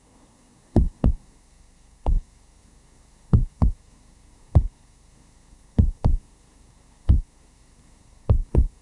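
Deep, low thumps in a slow, even beat, about one every second and a quarter, alternating a quick double thump with a single one. A faint click sounds right at the start.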